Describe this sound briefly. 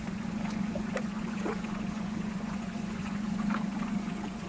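Boat's outboard motor idling with a steady, slightly pulsing hum while a heavy rod-and-reel is cranked against a hooked fish. A few sharp knocks from the gear stand out.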